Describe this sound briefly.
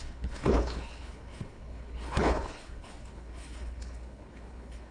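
Leather pieces and small hand tools being handled on a wooden workbench: a handful of short rustles and knocks.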